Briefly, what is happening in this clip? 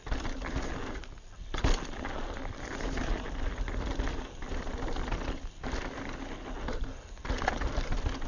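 Mountain bike riding fast down a dirt trail: tyres rolling over dirt with the bike rattling and knocking over bumps, and a low wind rumble.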